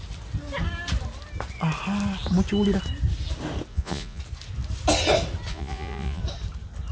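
A young calf calling several times in short pitched cries, over a steady low rumble.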